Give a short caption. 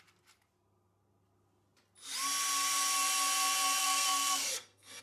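Power drill-driver driving a wood screw through a metal corner bracket into a wooden shelf frame.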